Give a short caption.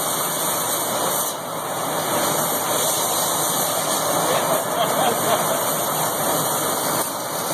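Mitsubishi ML3015EX Plus CO2 laser cutter running while it cuts 1 mm cold-rolled steel sheet.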